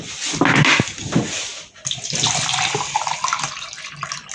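Water being poured. There are a few splashes and glugs at first, then after a short pause a steady pouring stream as a plastic measuring jug fills from a large plastic water bottle.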